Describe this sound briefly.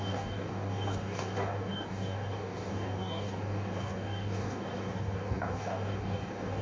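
Chef's knife cutting carrots into julienne strips on a plastic cutting board: a few scattered knocks of the blade against the board, over a steady low hum.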